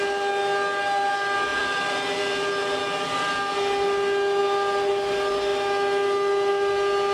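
Automatic-tool-change spindle of a wood CNC router running at speed: a steady high whine with several overtones, a little louder from about three and a half seconds in.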